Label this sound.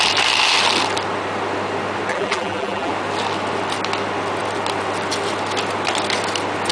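background noise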